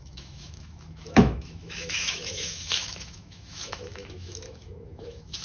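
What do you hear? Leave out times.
Irregular rustling and brushing noises, some louder strokes among them.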